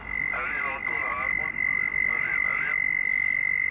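Single-sideband voice received on the Xiegu X6100 HF transceiver and heard through its speaker: a distant station's voice, thin, garbled and cut off at the top, in two short stretches over band noise. A steady high whistle runs under it.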